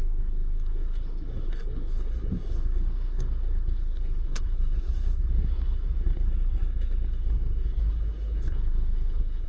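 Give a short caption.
Low steady rumble of a car in motion.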